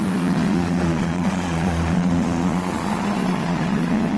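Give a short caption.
Tuned 850 hp Porsche 991 GT2 RS twin-turbo flat-six running at low revs.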